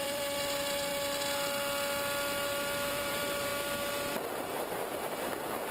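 Steady rush of air over a model plane's onboard camera, with the Multiplex EasyStar's electric motor whining at one steady pitch. The whine cuts off suddenly about four seconds in, leaving only the air rush.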